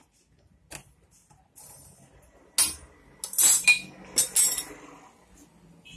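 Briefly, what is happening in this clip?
Metal hand tools clinking and clanking during motorcycle engine work. There are a few light clicks.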